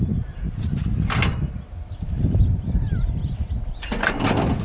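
Sharp metal clicks from the latch of an excavator's engine cover being worked open, once about a second in and again in a short cluster near the end, over a steady low rumble.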